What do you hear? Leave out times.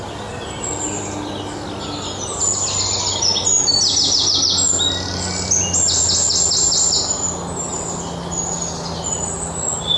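Birds chirping in short high calls.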